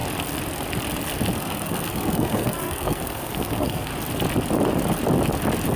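Loaded touring bicycle riding on a rough road: steady tyre and wind noise on the microphone, with irregular knocks and rattles from the bike and its panniers that come more often from about halfway through.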